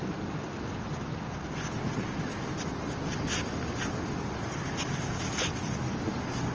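Grass rustling as a silky terrier puppy noses through a lawn close to the microphone, with a few short, sharp scratchy rustles over a steady hiss.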